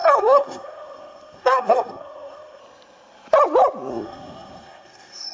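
Hunting laika barking in single spaced barks, about one every two seconds, each bark trailing off in the woods; the dog is barking up at a marten in the trees while it works out which tree the animal is in. A thin high call sounds near the end.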